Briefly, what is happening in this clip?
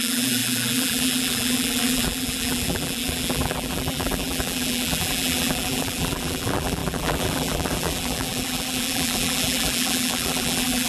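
Multirotor drone's electric motors and propellers, heard from its onboard camera: a steady buzzing hum with a rushing hiss.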